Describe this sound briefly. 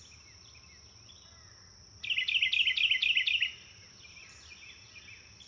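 Rainforest ambience: a steady high insect buzz underneath.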